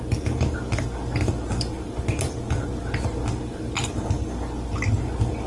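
Stainless steel pump on a glass soap-dispenser jar pressed down again and again, giving a string of faint, irregular clicks as the freshly filled pump primes until gel dish soap starts to drip out.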